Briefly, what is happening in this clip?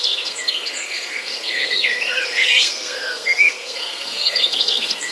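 Birds chirping and twittering over a steady, high insect trill like crickets.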